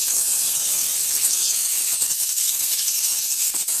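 Steady high-pitched hiss.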